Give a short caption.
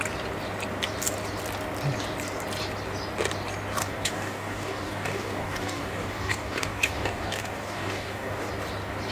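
Eating sounds of crispy pepper-fried salmon being bitten and chewed, with frequent short crunches and clicks throughout over a steady background hum.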